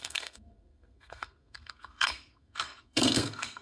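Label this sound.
plastic bag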